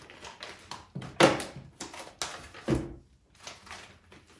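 Clear plastic vacuum-sealer bag crinkling and rustling as it is handled and opened out, with a dull thunk near three seconds in as the vacuum sealer's lid is lifted open.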